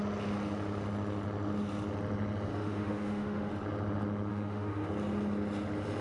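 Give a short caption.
A ship's engine droning steadily and loudly.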